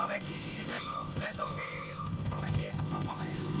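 A motorcycle engine idling close by, a steady low throb, under the overlapping voices of people on the street.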